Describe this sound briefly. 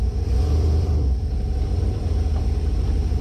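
1972 Winnebago Brave motorhome's engine running under way, heard from inside the cab as a steady low rumble.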